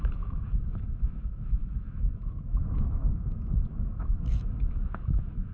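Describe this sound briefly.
Wind rumbling on the microphone over shallow sea water sloshing.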